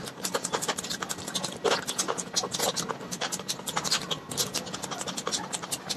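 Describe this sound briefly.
Close-miked mouth sounds of eating rice and curry by hand: chewing and lip smacks as a fast, irregular run of small wet clicks.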